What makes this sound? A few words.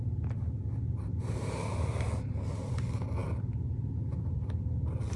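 marker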